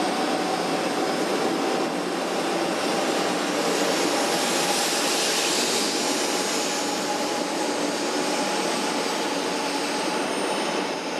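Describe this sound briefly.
JR West 500 series Shinkansen pulling out and gathering speed.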